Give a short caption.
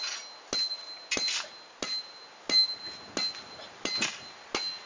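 Hammer blows on the steel of a railway track.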